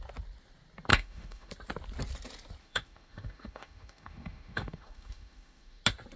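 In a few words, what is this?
knocks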